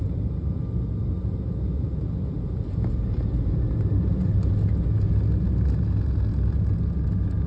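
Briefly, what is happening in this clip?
Airliner cabin noise on the approach to landing: a steady low rumble of the engines and rushing air.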